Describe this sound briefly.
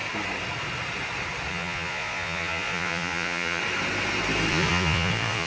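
Small electric water pump running steadily, pumping into a pressure tank: a constant motor hum with a thin, steady high whine.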